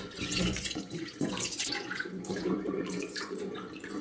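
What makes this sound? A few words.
kitchen tap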